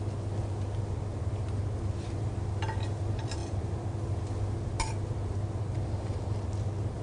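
A few light clinks of a metal spatula against a ceramic serving board, about three seconds in and a sharper one about five seconds in, over a steady low hum.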